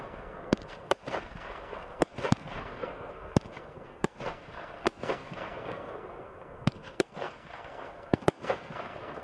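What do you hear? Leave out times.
Skull Crusher multi-shot firework cake firing tube after tube.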